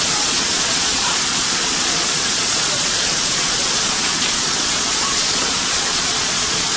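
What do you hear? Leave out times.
Steady hissing noise of a sewing-machine factory floor, with a few faint clicks now and then.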